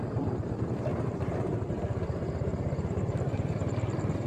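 A small engine running steadily, with a rapid low pulsing.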